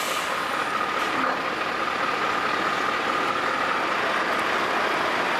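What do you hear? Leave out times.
Scania R650 heavy truck's V8 diesel running steadily.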